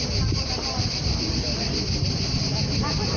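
Cicadas shrilling steadily, a loud high-pitched drone that throbs rapidly, with faint voices of people talking beneath it.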